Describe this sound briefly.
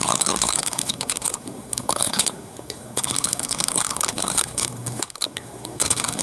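A budgerigar's beak nibbling and tapping at the camera right against the microphone: a quick, uneven run of soft clicks and scratchy crackles.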